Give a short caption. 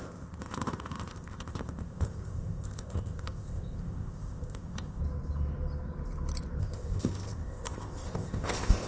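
Close handling noise from an angler in a kayak dealing with a freshly caught pike: scattered clicks, scrapes and knocks over a low steady rumble.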